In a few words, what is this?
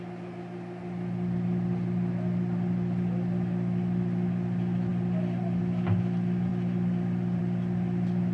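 microwave oven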